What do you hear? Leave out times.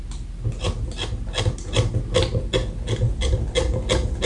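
Stainless wire whisk clicking against the sides of a glass mixing bowl as it beats a thin liquid chocolate mixture.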